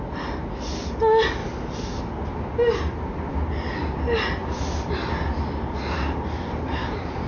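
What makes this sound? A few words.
breathing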